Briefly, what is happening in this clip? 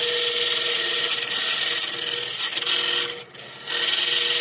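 A turning tool cutting into spinning tea tree (melaleuca) wood on a lathe, parting off the base of a vase.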